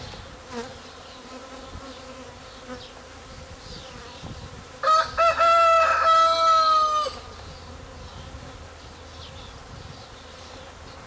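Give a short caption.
Bees buzzing steadily around a tree crown.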